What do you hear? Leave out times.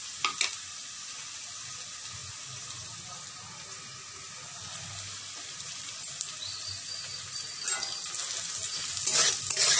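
Sliced onions and spices sizzling in hot oil in an aluminium kadai, stirred with a metal spatula that scrapes and knocks against the pan.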